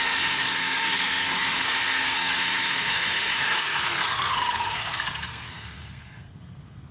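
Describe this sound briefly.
Electric stone-polishing machine spinning a wooden piece like a lathe, with coarse sandpaper held lightly against it: a steady motor whine over sanding hiss.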